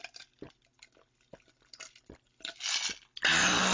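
A person gulping a drink from a plastic cup, the swallows coming about every half second, followed near the end by a loud burst of noise.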